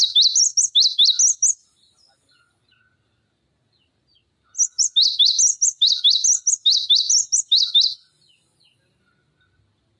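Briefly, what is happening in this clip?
A cinereous tit singing.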